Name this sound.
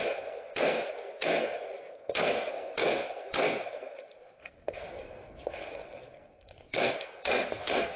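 gunshot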